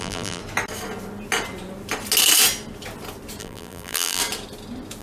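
Metal pestle-like tool clanking and grinding in a small steel bowl as gold dental crowns are crushed to break away the tooth material: a few light knocks, then two loud ringing metallic clanks.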